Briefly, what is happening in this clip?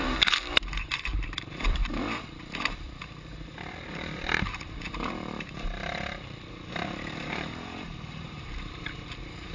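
Yamaha dirt bike's engine revving up and down as it is ridden along a rough trail.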